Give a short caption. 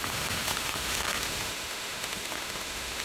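Rain falling on wet leaf litter and standing water: a steady hiss with many small drop ticks.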